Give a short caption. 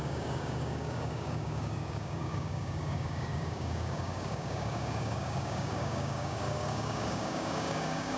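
Airboat engine and propeller running at speed, a loud steady drone.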